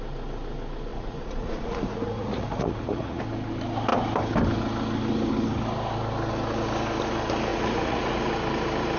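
Freshly rebuilt Mk8 Ford Transit four-cylinder diesel idling steadily on its first run after the rebuild, sounding smooth and healthy. A few sharp knocks stand out above it between about two and a half and four and a half seconds in.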